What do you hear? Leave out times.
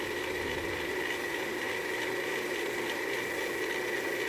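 Wood lathe running with a rag pressed against the spinning cherry-wood piece, rubbing in friction polish: a steady hum with a rubbing sound.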